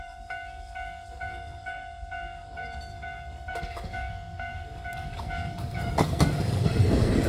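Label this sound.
train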